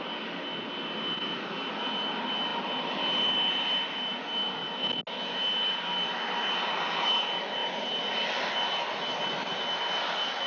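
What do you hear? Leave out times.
Dassault Falcon 2000EX business jet's twin Pratt & Whitney Canada PW308C turbofans running.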